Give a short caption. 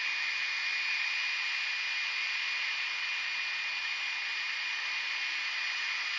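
Electric stand mixer running on high, its wire whisk beating egg yolks and vinegar in a steel bowl as the base for mayonnaise: a steady motor whine with a thin high tone running through it.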